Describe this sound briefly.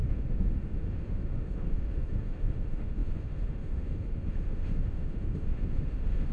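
Wind noise from the airflow of a paraglider in flight hitting a selfie-stick camera's microphone: a loud, steady low rumble.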